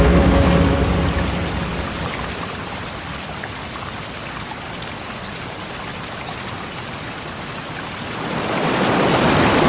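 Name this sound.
waterfall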